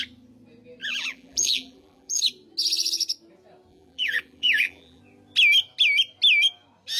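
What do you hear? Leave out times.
Oriental magpie-robin (Copsychus saularis) singing: a long, loud run of clear whistled notes and phrases, many sliding up or down in pitch, some in quick groups of three or four, with short gaps between.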